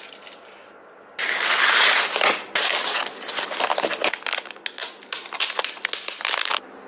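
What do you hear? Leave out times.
Plastic packaging crinkling, rustling and tearing as parcels are unwrapped by hand, including a clear plastic bag pulled off a wooden spatula. It comes in bursts of dense crackle with short pauses between them.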